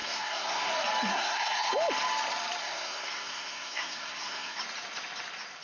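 Audience applause in a hall dying away, with a short voice sound about two seconds in.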